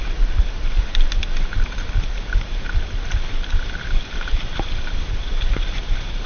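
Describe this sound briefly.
Mountain bike rolling over a dirt trail: a steady low rumble from the tyres and bike, with frequent small knocks and rattles as it rides over bumps.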